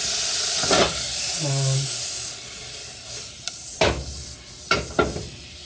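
Butter sizzling as it melts in a small pot, the sizzle dying down about two and a half seconds in. A knife then clinks against the pot several times as the butter is pushed around.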